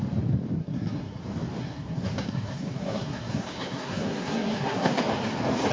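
Passenger train running along the track, its wheels clacking over rail joints with a steady rumble. The sound grows louder over the second half.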